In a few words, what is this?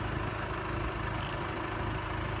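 tractor engine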